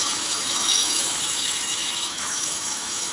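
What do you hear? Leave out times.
Band sawmill blade cutting lengthwise through an old, very hard coconut-palm log: a steady, high hissing rasp of the blade in the wood, with the saw's machinery running underneath.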